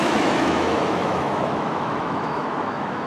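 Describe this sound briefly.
Fire apparatus siren wailing.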